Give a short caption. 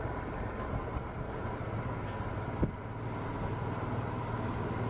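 Motorcycle engine running steadily while riding along a road, with a constant high whine over the engine's low note.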